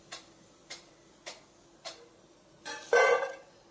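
Regular clock ticking, a little under two ticks a second. About three seconds in, a loud clatter of a metal slotted spoon knocking against the steel kadai of frying oil.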